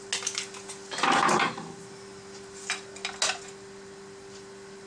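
Small metal tools and parts clinking and rattling on a workbench: a few separate clicks, with a short, louder burst of rattling about one and a half seconds in, over a faint steady hum.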